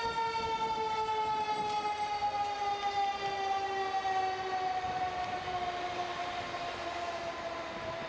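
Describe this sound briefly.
Federal Signal Q2B mechanical siren on a fire engine, its whine falling slowly in pitch as the rotor coasts down.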